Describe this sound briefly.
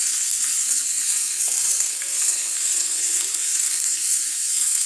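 Diced vegetables sizzling in hot oil in a frying pan as they are stirred, a steady hiss.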